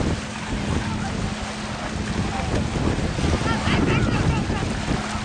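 Wind rumbling on the microphone over small waves lapping at a sandy shoreline, with a steady low hum underneath.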